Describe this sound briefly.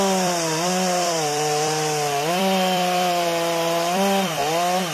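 Two-stroke chainsaw at full throttle cutting into a tree trunk from below, its pitch dipping and recovering as the chain bites into the wood.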